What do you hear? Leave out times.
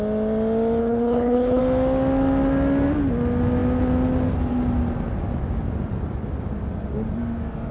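Kawasaki Z800 inline-four engine through an Akrapovic exhaust, heard from the rider's seat.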